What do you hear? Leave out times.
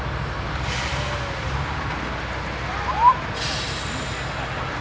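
KrAZ-255 6x6 truck's V8 diesel engine running at low revs, its level swelling and easing.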